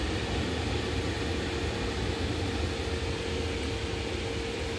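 Electric blower fan running steadily to keep an indoor inflatable bounce house inflated: an even whirring rush with a steady hum.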